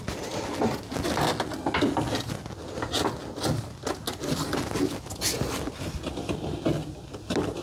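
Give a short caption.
Irregular knocks, clicks and rubbing as a radiator cooling-fan assembly is handled and set into place against the radiator. The louder knocks come at a few scattered moments, with lighter rustling and scraping between them.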